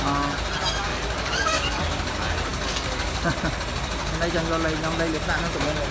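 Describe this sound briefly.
Truck engine idling steadily, under people talking.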